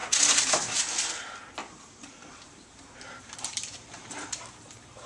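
Handling noise: objects clatter and scrape on a tabletop, loud with a sharp knock at the very start and through the first second, then fainter scattered clicks and knocks.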